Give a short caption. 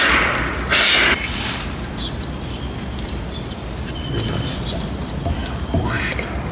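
A shaman blowing mouthfuls of liquid as a fine spray: about nine short, forceful hissing sprays, mostly in pairs, through the first two-thirds. Birds chirp faintly behind.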